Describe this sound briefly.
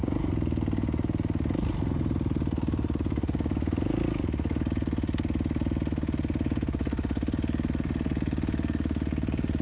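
Yamaha WR450F single-cylinder four-stroke dirt bike engine running under way on a dirt trail, heard from on the bike, its note rising and falling with the throttle over a steady rush of wind.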